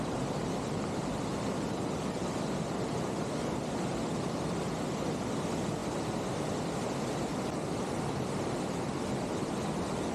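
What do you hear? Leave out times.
Fast mountain creek rushing over rocks in whitewater, a steady loud hiss.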